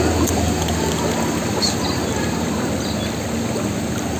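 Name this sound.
river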